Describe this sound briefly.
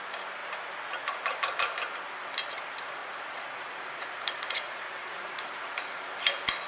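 Small, sharp metal clicks and scrapes, scattered and irregular.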